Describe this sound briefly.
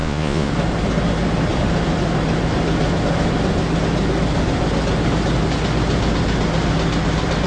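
Tractor engine running steadily, driving a grain auger that carries dry distillers grain from a hopper trailer into a bin, with a low, even hum.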